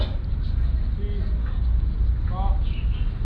Nangan Township, Taiwan - In the playground
In the playground, Many soldiers are doing sports